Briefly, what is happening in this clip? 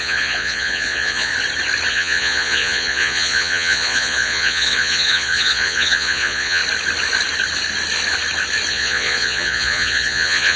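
Steady chorus of insects and frogs, a continuous, even trilling at several pitches at once.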